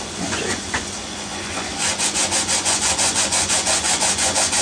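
Quick back-and-forth rubbing by hand over a model railway layout, about seven strokes a second, starting about two seconds in after a few light handling clicks.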